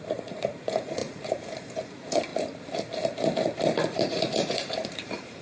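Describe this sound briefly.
A lemon half twisted and pressed down on a plastic reamer juicer, its pulp crushing against the ridges.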